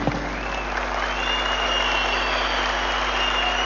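Large arena crowd applauding steadily, with a faint high thin tone running over it from about half a second in.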